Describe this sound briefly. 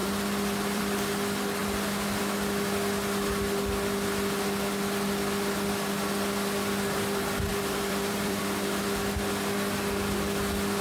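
Steady hum made of two level tones, a lower and a higher one, over faint hiss, with a few soft low knocks scattered through it.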